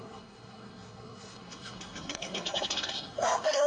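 A fast, high chirping trill about two seconds in, then a short call held at one steady pitch near the end.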